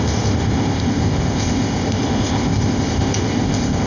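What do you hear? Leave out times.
Box cutter slicing the seal sticker on a phone box: faint scraping and small clicks.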